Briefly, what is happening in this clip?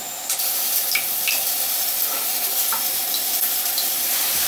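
DC 24 V ultrasonic mist maker running submerged in a sink, the water over its transducer disc fizzing and spattering with small drip-like ticks.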